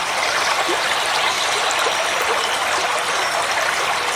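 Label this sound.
river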